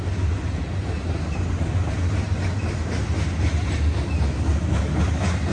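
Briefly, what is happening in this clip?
Freight train's tank cars and covered hoppers rolling past at speed: a steady low rumble of steel wheels on rail with a clickety-clack of wheels over the rail joints.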